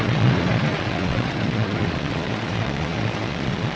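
Steady, even background noise from a film soundtrack, with no distinct events in it.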